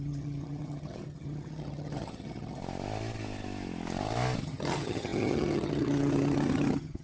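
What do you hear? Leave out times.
Off-road motorcycle engine revved up and down over and over, working hard along the trail.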